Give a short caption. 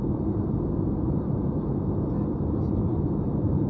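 Steady jet airliner cabin noise in flight: the even roar of engines and airflow, with a low steady hum.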